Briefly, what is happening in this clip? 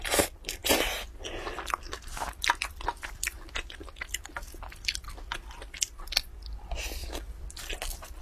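Wooden spoon stirring and mixing rice into saucy shredded pork in a metal pot.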